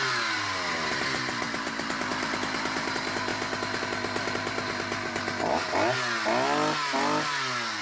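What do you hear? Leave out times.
Vintage Husqvarna 65 two-stroke chainsaw firing up from a cold start and running.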